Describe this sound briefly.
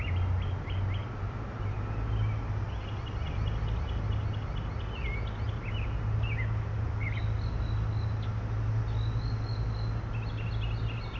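Small songbirds chirping repeatedly in quick short notes, over a steady low rumble.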